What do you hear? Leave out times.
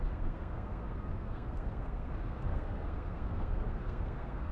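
Wind buffeting the camera microphone: a steady low rumble that swells and dips in gusts, over a general outdoor hiss.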